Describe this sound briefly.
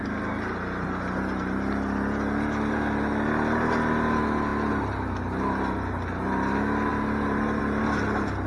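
A farm bike's engine revving up and easing off several times as it drives across a field, over a steady low rumble.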